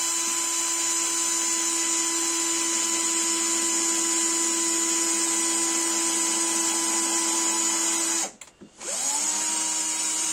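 Electric drill boring holes in wood: it runs steadily for about nine seconds, stops briefly, then spins up again with a rising whine for about two seconds before cutting off.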